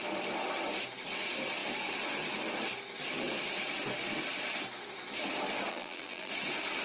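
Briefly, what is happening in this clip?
High-pressure washer jet spraying water onto a car with a steady hiss. The spray stops briefly several times and starts again.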